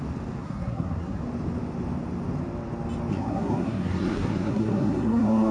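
Motorcycle riding in city traffic: a steady rumble of wind, road and engine noise, with a pitched engine drone swelling louder near the end.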